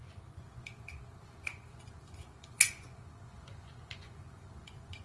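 Hard plastic clicks of Lego Technic 3M friction pins being pushed into Technic bricks and the pieces being handled. There are several small clicks, and one sharp snap about two and a half seconds in is the loudest.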